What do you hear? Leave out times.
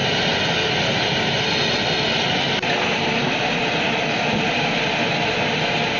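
Hot oil sizzling and bubbling steadily as a batch of battered manchurian balls deep-fries in a kadai.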